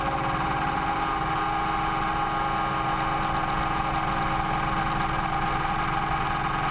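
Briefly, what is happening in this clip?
Align T-Rex 550E electric RC helicopter in flight, heard from its onboard camera: a steady, loud whine of several tones from the brushless motor and drive gears over the rush of the rotor.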